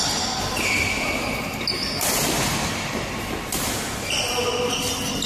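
Badminton rally: sharp racket hits on the shuttlecock a second or two apart, with shoes squeaking on the court floor in between. The hits ring on in the reverberant hall.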